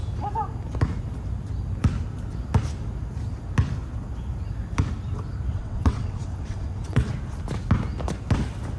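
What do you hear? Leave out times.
Basketball being dribbled on a court.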